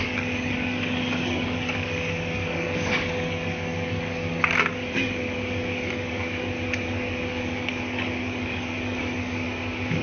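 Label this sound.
machine hum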